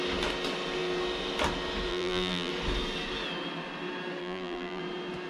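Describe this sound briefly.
iRobot Roomba j7 robot vacuum running with a steady whir and a few sharp knocks.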